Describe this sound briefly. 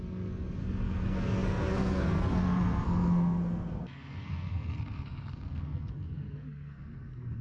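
A motor vehicle's engine running steadily, heard across several shots cut together.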